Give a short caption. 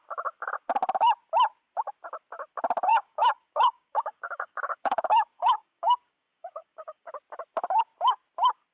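White-breasted waterhen (ruwak-ruwak) lure call.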